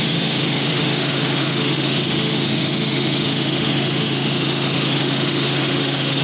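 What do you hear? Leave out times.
Portable band sawmill running steadily under load, its engine working as the band blade cuts a board off a pine cant.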